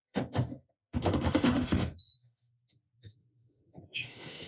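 Clatter of the air fryer basket and metal tongs as the basket is handled and pushed back into the unit, followed by a short high beep. Near the end a kitchen tap is turned on and water runs steadily.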